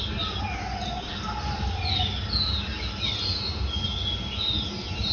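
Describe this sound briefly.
Small birds chirping busily, with rapid short high chirps throughout and occasional lower calls, over a low rumble.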